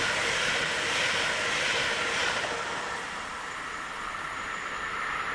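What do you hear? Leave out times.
Electric double-deck passenger trains passing through a station.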